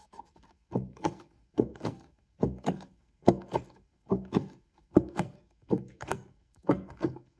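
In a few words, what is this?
hiss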